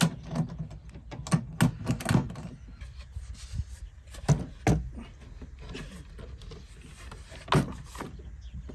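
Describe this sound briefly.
Irregular clicks, knocks and metallic clatter from a metal camp kitchen box being opened and unpacked, its telescoping legs pulled out and set up.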